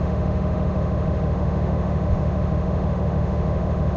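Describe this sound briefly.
A motorhome's engine idling under the coach: a steady, even hum that does not change.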